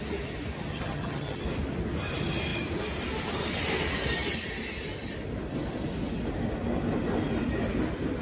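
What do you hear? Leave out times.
Freight train's covered hoppers and tank cars rolling past close by: a steady rumble of steel wheels on the rails.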